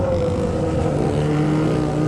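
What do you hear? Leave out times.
Honda Hornet's inline-four with a straight-pipe exhaust running under way from the rider's seat.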